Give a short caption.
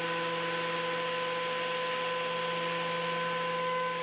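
DeWalt DW734 thickness planer running with a steady whine while a long board feeds through on a light pass.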